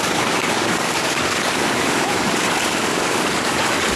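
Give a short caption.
Shallow floodwater rushing steadily over a road, with small splashes and drips as a wicker basket is worked through the water to scoop up catfish.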